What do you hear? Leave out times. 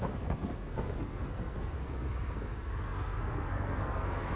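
1999 Yamaha FZS600 Fazer's inline-four engine running while riding.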